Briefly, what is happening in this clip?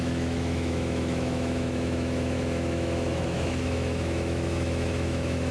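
Cabin noise of a Piper Turbo Arrow climbing out after takeoff: the turbocharged piston engine and propeller run at a steady drone with several steady tones under rushing air.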